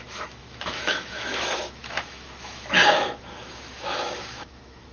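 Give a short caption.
A poisoned man gasping for breath in several ragged bursts.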